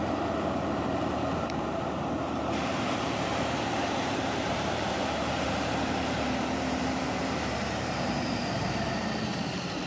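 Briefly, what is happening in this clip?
2013 Freightliner Columbia CL120 semi tractor's Detroit Diesel Series 60 12.7 L straight-six turbo diesel running steadily as the truck drives across the yard and past.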